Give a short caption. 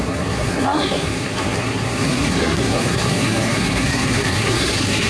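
A motor vehicle engine running close by.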